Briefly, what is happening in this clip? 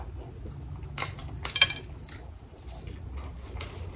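Close-miked chewing of a mouthful of grinder salad sandwich: wet chewing with many sharp mouth clicks and smacks, broken by a few short hummed 'mmm' sounds that rise and fall in pitch.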